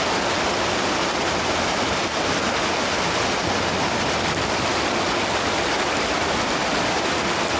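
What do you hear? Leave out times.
Shallow river water rushing over rocks in a riffle, a steady even rush.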